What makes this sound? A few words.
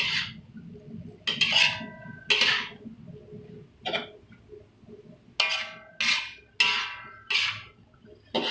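wok spatula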